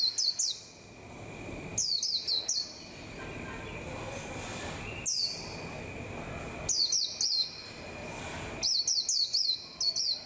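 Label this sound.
white-eye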